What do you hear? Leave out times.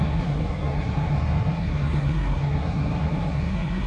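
Steady low hum with an even hiss, the room's constant background noise, with a couple of faint ticks.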